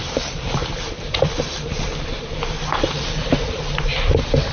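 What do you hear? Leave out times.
Footsteps on a gravelly dirt floor: irregular light steps all the way through, over a faint steady high hiss.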